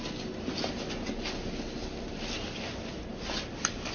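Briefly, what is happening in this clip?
Soft rustling of a white cloth dust bag and plastic wrapping being handled as a handbag is unwrapped, with a few faint clicks and taps.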